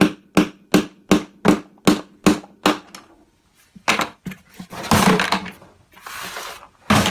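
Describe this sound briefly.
Hammer tapping a steel punch to drive the collapsed drum bearing out of an Indesit Innex washing machine tub.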